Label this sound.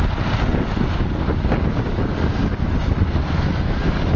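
siren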